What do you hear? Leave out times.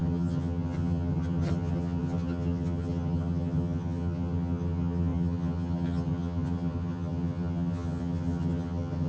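Steady low rumble of engine and road noise inside a moving car's cabin.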